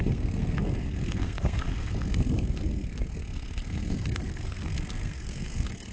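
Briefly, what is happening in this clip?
Mountain bike descending a dirt trail: wind rushing over the microphone, tyres rolling and the bike rattling over bumps.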